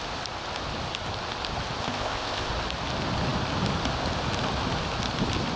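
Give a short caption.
Heavy rain pouring steadily onto a flooded street, with now and then a sharp tick of a drop hitting the camera.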